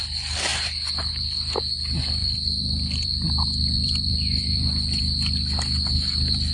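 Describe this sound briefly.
Steady high-pitched chorus of night insects, with a low steady hum beneath it and a few faint clicks.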